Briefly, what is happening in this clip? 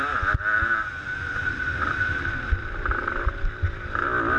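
A motocross dirt bike engine revving up and down repeatedly as the bike is ridden hard, heard from a helmet-mounted camera. The sound drops off briefly a few times.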